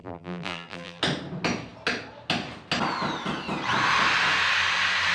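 About six sharp knocks against a wooden board, roughly two a second, as a plastic 3-gang switch plate is pressed and tapped into place. Just past three and a half seconds in, a steady loud hiss with a low hum starts and carries on.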